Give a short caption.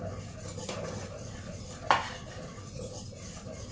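Pancake batter being stirred in a stainless steel mixing bowl, with a few sharp, irregularly spaced clinks of metal utensils against the bowl.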